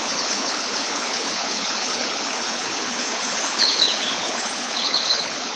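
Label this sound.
stream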